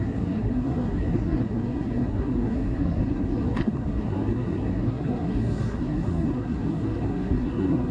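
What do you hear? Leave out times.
Airbus A320 cabin noise on approach to landing: the steady roar of air and engines heard from a window seat by the wing, with a thin steady whine running through it. A few faint clicks come through late on.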